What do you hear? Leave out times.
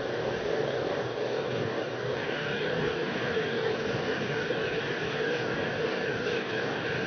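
Steady roar of a commercial gas wok burner under a wok of jjamppong broth boiling hard with vegetables.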